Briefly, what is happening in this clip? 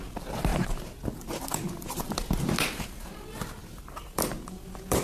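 A small cardboard parcel being handled and torn open by hand: scattered knocks and taps against the box, with rustling and tearing of cardboard and tape.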